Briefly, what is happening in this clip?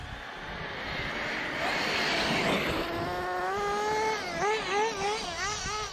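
Small nitro RC buggy engine (HoBao Hyper VS2) racing. A rushing noise comes first.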